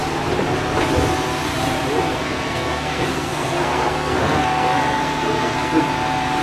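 A steady mechanical hum with a constant noise bed, unchanging throughout.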